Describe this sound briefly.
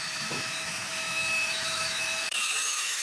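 Handheld angle grinder grinding stainless steel tube in short stop-start passes.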